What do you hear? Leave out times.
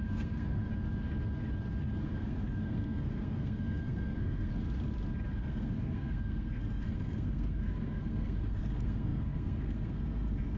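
Steady jet-engine and airflow noise heard inside the cabin of a Boeing 757-300 airliner: a dense low rumble with a few constant whining tones on top.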